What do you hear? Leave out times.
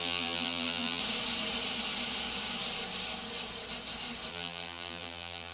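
Grizzly band saw running free with no cut, its motor and blade making a steady sound.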